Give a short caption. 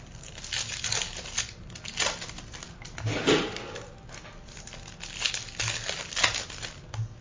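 Shiny foil wrapper of a Bowman Chrome baseball card pack crinkling and tearing in irregular bursts as it is peeled off the cards by hand.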